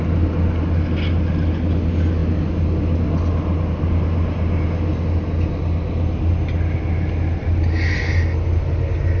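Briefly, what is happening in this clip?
Excavator's diesel engine running steadily at low revs, heard from inside the cab.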